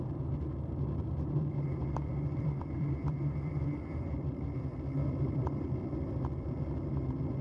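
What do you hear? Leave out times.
Steady rumble of bicycle tyres rolling down a dirt road, mixed with wind noise on a bike-mounted microphone, with small scattered ticks and rattles.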